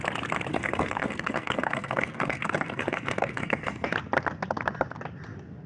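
Crowd applauding, many hands clapping, dying away about four and a half seconds in with one last clap a second later.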